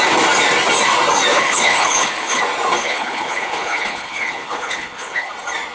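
Wheels of a loaded freight train's last wagons and brake van clattering over the rails, with short high-pitched squeaks, fading steadily as the train runs away.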